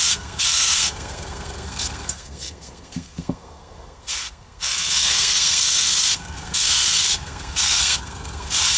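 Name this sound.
airbrush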